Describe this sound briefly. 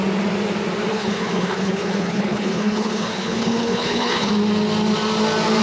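Open-wheel single-seater race car's engine running at high revs, growing louder as the car comes closer.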